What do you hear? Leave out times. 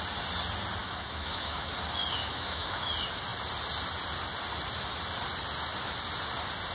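Steady rustle of wind through tree foliage.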